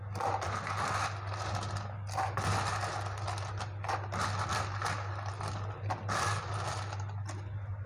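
Ice cubes clattering and rattling as a plastic scoop digs into a metal bowl of ice and tips the cubes into plastic cups, in a run of irregular crunchy clinks that stops near the end. A steady low hum runs underneath.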